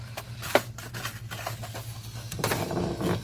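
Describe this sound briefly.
Scattered light clicks and rattles of a drill bit and small tools being handled.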